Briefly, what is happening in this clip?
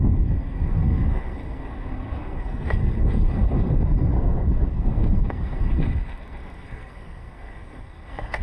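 Wind buffeting a chest-mounted action camera's microphone while a bicycle is ridden, with tyre noise, rattles and now and then a sharp click from the bike.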